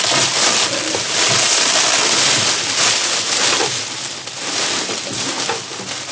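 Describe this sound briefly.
Plastic sheeting crinkling and rustling as it is handled, in irregular swells that come and go.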